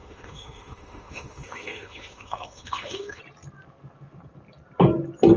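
A little water poured into a pot of beef curry on the stove, with two sharp knocks near the end.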